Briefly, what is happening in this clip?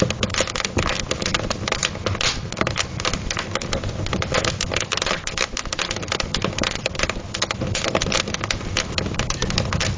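Wood fire crackling in a fireplace: a dense, continuous run of sharp snaps and pops from the burning split wood.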